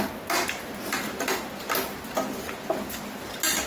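Close-up eating sounds of noodles being eaten: a run of sharp clicks, roughly two a second, from chewing and from spoon and fork on a ceramic plate.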